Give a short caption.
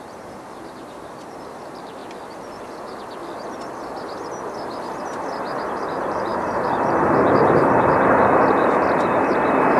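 Boeing 747-400's four GE CF6-80C2 turbofan engines at takeoff power.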